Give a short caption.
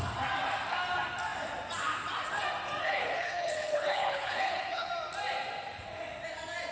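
Futsal players calling and shouting to each other during play, with a few sharp thuds of the ball being kicked and bouncing on the court.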